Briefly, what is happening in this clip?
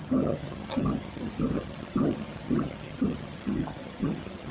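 Newborn kittens mewing.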